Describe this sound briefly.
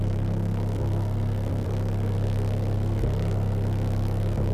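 Two Sundown Zv4 15-inch subwoofers playing a loud, steady bass note, heard from inside the truck's cabin, with a few short clicks scattered through it.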